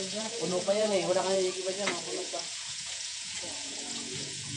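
Battered chicken pieces deep-frying in a large pan of hot oil: a steady, busy sizzle of the bubbling oil.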